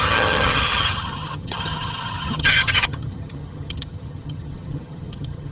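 Electric sewing machine stitching faintly for under two seconds, then a short mechanical whirr about two and a half seconds in, followed by soft clicks and fabric rustle.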